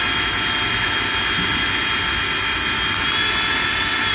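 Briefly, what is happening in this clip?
Small electric rotor motors of toy remote-control helicopters whining as the rotors spin, the pitch shifting up and down with the throttle.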